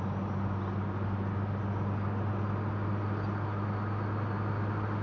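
Vehicle driving up a steep, winding mountain highway: steady engine and tyre-on-road noise with a constant low hum, unchanging throughout.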